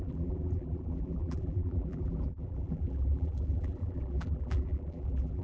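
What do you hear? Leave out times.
Steady low rumble of a moving passenger train heard from inside the carriage, with a constant hum and a few single sharp clicks scattered through it.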